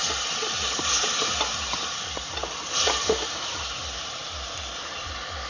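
Sliced red onions sizzling as they fry in oil in an aluminium pot, stirred with a wooden spatula. The sizzle is steady, with a couple of louder stirring strokes about a half and two and a half seconds in.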